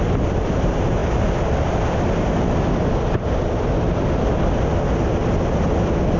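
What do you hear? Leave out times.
Motorboat running across open water: a steady engine hum under rushing wind on the microphone and water noise.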